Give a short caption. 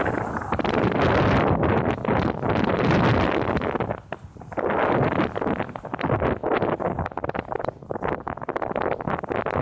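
Wind buffeting the microphone of a camera carried on a moving vehicle.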